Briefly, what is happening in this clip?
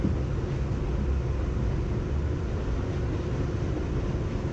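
R62A subway train running along the track, heard from inside the front car: a steady low rumble with a constant hum.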